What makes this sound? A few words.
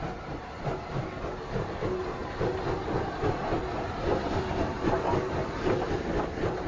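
steam train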